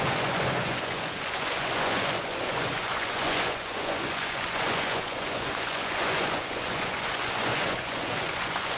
Vilnius, Lithuania - Dancing fountain in the middle of a park
A short routine of a programmed dancing fountain, captured with ZOOM H5. The strength of water streams keeps changing in different intervals, and then abruptly stops, leaving us with surrounding park ambience.